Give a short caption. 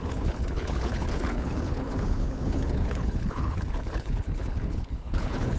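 Wind rushing over the microphone as a mountain bike descends a trail at speed.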